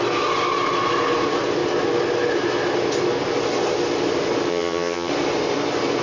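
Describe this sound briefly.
Horizontal metal-cutting bandsaw running, its blade sawing through thick round aluminium bar stock, with a steady motor hum under the cutting noise.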